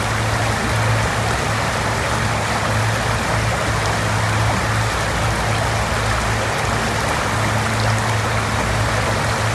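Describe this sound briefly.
Shallow stream running steadily over rocks and pebbles, an even, unbroken rush of water.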